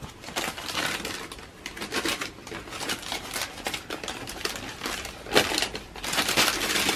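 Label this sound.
tissue paper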